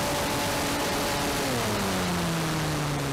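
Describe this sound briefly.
RC airplane's motor and propeller, heard from a camera on the plane, droning over heavy wind rush on the microphone.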